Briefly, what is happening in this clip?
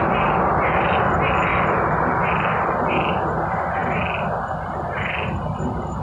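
Distant rumble of a SpaceX Falcon Heavy rocket climbing away, fading steadily.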